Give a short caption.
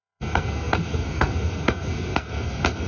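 Firewood being chopped or split for kindling.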